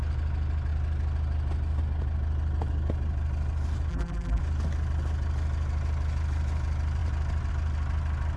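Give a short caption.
Tractor engine idling steadily, a constant low even-pulsed running sound with a few faint knocks and scrapes over it.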